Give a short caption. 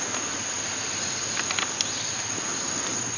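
Insects singing in a steady, high-pitched continuous trill, with an occasional brief click.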